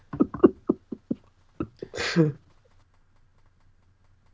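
A person laughing in short breathy pulses, about four a second, ending in one longer voiced laugh near two and a half seconds in. After that only a faint low hum remains.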